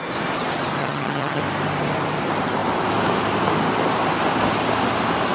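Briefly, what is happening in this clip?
Steady road traffic noise with a flock of white wagtails (Motacilla alba lugens) calling, many short, high calls scattered through, as the birds settle into their communal roost.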